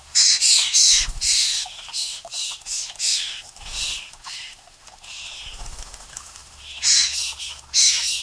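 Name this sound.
starling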